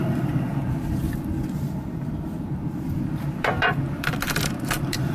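Metal clinks of a wire rack of grilled shrimp and steel tongs being set down onto a metal sheet pan: one sharp, ringing clink about three and a half seconds in, then a few lighter clinks, over a steady low rumble.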